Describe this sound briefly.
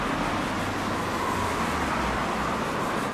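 Steady street-traffic and vehicle running noise with a low rumble.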